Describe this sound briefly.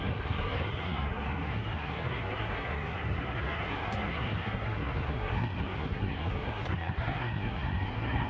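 Steady low rumble of an airport runway snow-blower truck running as it throws snow.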